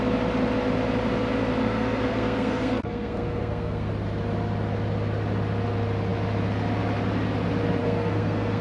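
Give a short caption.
Hyundai HX85A excavator's diesel engine running at a steady speed with a constant hum.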